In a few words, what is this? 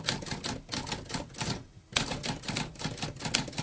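typewriter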